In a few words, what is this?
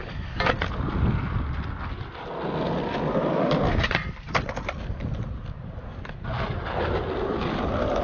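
skateboard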